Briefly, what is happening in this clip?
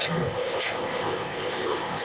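Steady hum of running machinery.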